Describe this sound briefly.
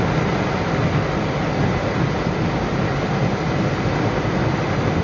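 Torrential rain pouring on flooded streets, mixed with traffic driving through the floodwater: a steady hiss and rumble.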